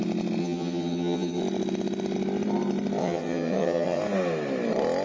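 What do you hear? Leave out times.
Mini power weeder's small petrol engine catching as the starter cord is pulled. It runs fast.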